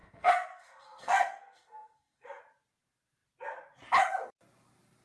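A dog barking: about five loud barks, irregularly spaced, the last two close together, with a few soft ticks just before the first.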